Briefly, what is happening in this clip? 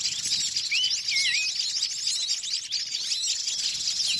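Bird-lure recording of many small wild birds calling at once in a noisy commotion: a dense, unbroken, high-pitched chatter of chirps.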